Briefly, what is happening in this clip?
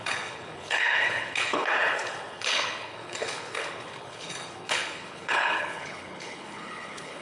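Spiked shoes stepping across a wet epoxy floor coating: a string of sharp clicks and clinks at an uneven walking pace, some with a short ring.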